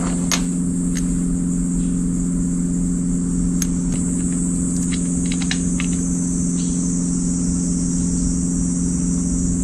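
Light clicks and taps from handling a fiberscope and the phone showing its picture, over a steady low hum and a high hiss; a short beep near the end.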